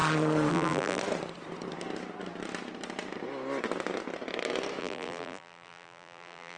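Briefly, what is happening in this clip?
Subaru Impreza rally cars on a snowy stage driving flat out past the spot, one pass after another. Their turbocharged flat-four engines rev hard, the pitch sweeping up and dropping with gear changes and lifts as each car approaches and goes by.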